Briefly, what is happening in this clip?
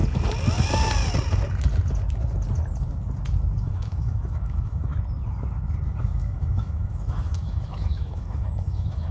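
Hoofbeats of a horse trotting on a rubber-chip arena surface.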